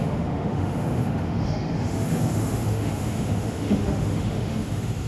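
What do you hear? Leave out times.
Front-loader garbage truck's diesel engine running.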